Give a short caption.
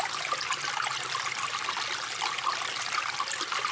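Small forest creek trickling faintly, a steady burble of many tiny splashes.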